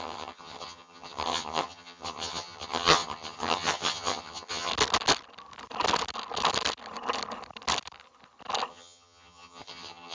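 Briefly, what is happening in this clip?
Wheels rolling downhill over a rough, stony dirt track.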